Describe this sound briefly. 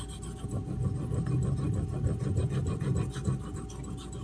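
A CPM 3V steel knife blade being stroked on a Shapton Pro whetstone: a continuous run of gritty scraping strokes that swell and fade.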